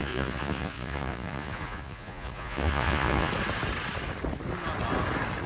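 Wind buffeting the microphone with a steady rumbling rush, growing louder about two and a half seconds in and easing off toward the end.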